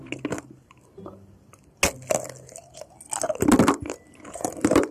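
Bites and chewing of peeled mandarin oranges: several sharp bites, the first about two seconds in, with chewing between them.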